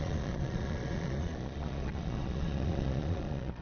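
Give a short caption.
Caterpillar AP655F asphalt paver running close by: a steady, loud diesel engine with the noise of its machinery working as it lays asphalt.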